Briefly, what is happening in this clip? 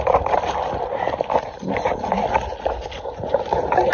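Footsteps and scuffing on dry dirt close to the microphone.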